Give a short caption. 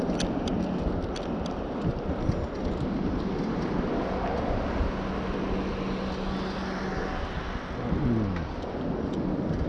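Wind buffeting a handlebar-mounted action camera's microphone while cycling, with tyre rumble and small rattles from the bike. Road traffic passes alongside.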